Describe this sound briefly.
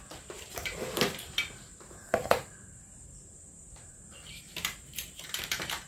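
Scattered light clicks and knocks as an LED backlight tester box and multimeter probes are handled and set down on a bare TV panel, over a faint steady high-pitched whine.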